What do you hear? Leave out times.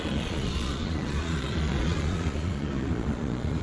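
Airbus A320-family jet airliner passing overhead, its engines giving a steady rumble mixed with street traffic noise.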